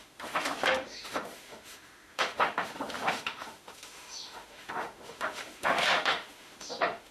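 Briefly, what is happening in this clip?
Stiff, thick pages of a wedding photo album being turned by hand: rustling, sliding and soft knocks in about four separate bursts as each heavy sheet is lifted and laid flat.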